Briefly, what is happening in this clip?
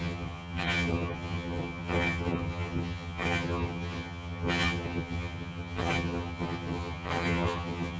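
Joshin Electric Railway 7000 series electric train running between stations, heard from inside the car.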